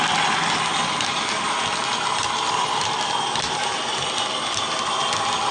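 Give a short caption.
DCC sound of an English Electric Class 37 diesel engine, played through a model locomotive's speaker, running as the model hauls wagons past.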